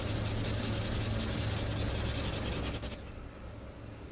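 Red felt-tip pen scribbling on paper in rapid back-and-forth strokes, colouring in a patch; the scratching stops about three seconds in.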